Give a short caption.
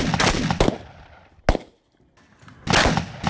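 Competition shotgun fired rapidly, about a dozen shots in quick strings of two to four with short pauses between strings, each shot trailing off in an echo.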